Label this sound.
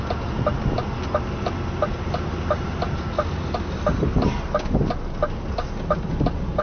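turn signal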